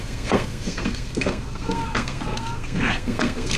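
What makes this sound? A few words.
child breathing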